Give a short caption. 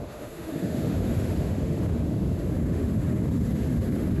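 Ocean surf breaking and washing up the beach, with wind buffeting the microphone.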